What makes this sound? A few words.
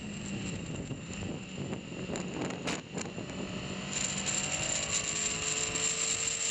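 motorcycle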